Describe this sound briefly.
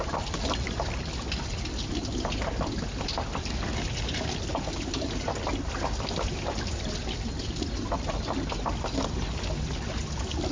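Water trickling and splashing off a turning water wheel, a steady patter of many small splashes.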